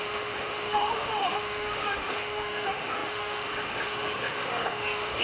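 Ski-slope ambience with a steady faint hum and faint voices. Just before the end, a giant slalom racer's skis carve past close by with a loud hiss of snow.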